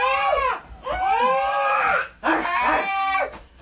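A person's loud, high-pitched screaming cries, four long ones in a row, each rising and then falling in pitch.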